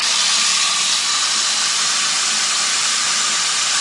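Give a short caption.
Angle grinder with a cut-off wheel cutting through flat steel bar.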